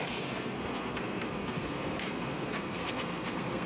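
Steady, hiss-like background noise of a meeting room's recording, with a few faint clicks and light knocks.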